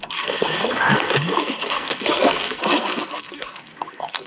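Hooked salmon thrashing at the water's surface, a busy run of splashes that starts about a quarter second in and keeps going.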